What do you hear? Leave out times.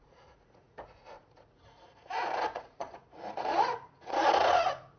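Fingers rubbing and pressing over the plastic hull of a vintage 1981 Kenner Slave I toy, smoothing down a newly laid sticker.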